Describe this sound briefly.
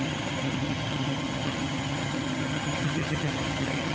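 Steady low hum of an idling engine, heard from inside a car.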